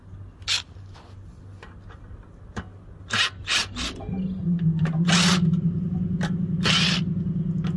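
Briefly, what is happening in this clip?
Small metal clicks and scrapes of a hand tool working on the screws of a small engine's fuel tank mount.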